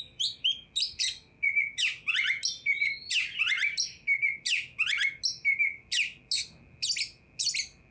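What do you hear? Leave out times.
Oriental magpie-robin singing: a fast, varied run of sharp chips and short whistled slides.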